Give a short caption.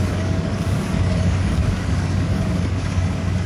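Compact rice combine harvester's engine and threshing machinery running steadily as it cuts standing rice.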